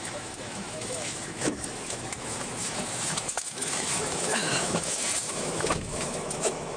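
Rustling and several short knocks from handling of a body-worn camera as its wearer opens a police car door and gets into the driver's seat, over steady loud noise.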